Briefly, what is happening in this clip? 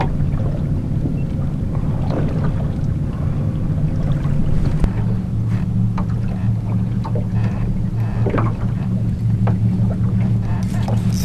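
A boat's motor hums steadily.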